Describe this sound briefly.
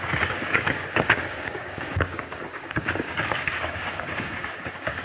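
A horse's hoofbeats on a dirt trail, an irregular clatter of sharp knocks.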